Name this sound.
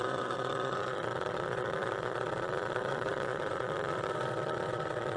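boat engine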